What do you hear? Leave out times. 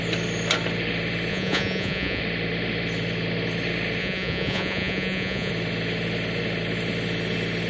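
John Deere 3032E compact tractor's three-cylinder diesel engine running steadily, with a few short knocks and clicks scattered through it.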